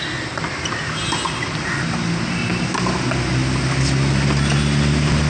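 Tennis ball being hit and bouncing on a hard court: several short sharp pops scattered through, the loudest about three seconds in. A low motor hum swells from about two seconds in.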